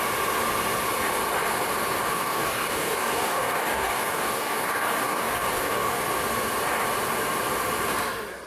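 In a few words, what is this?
hair dryer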